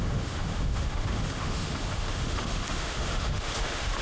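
Strong wind buffeting the microphone in a dense low rumble, with a car approaching along the road.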